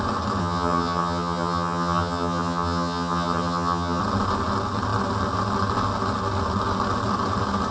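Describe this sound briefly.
Steady running noise of a fume cupboard's extraction fan, together with a Bunsen burner's flame burning.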